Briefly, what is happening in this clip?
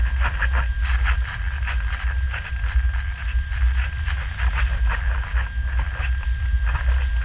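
Airflow buffeting the onboard camera of a Radian Pro RC glider in flight: a loud, steady low rumble with fast rattling clicks and a thin, steady high whine.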